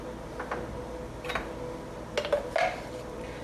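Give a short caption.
A few light, scattered clicks and clinks of kitchen utensils being handled.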